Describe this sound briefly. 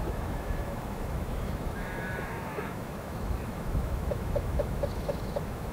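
Chickens clucking in a quick series of short clucks.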